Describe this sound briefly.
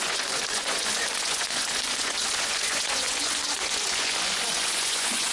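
Steady rain falling: a constant hiss with a dense patter of close drop ticks.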